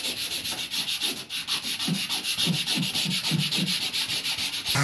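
Sanding block rasping over a fiberglass boat hull in quick, even hand strokes, about eight a second. Just before the end a power sander's steady hum abruptly takes over.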